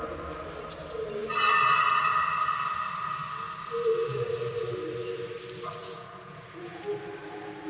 Rîșcani, Kischinau, Moldawien - Chisinau, Galeria Podzemka, installation
At the krypta of Galeria Podzemka.
you can find more informations here:
soundmap Chisinau - topographic field recordings, sound art installations and social ambiences
Chişinău, Moldova, 16 October 2015, 14:03